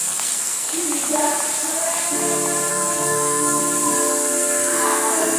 Каптаруны, Беларусь - Naka's performance during Chronotop art festival
2 July 2016, 20:40